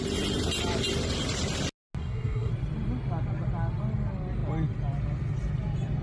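Roadside crowd and traffic: a steady low rumble of passing vehicles with faint talking from the onlookers. The sound cuts out completely for a moment about two seconds in, then resumes a little quieter.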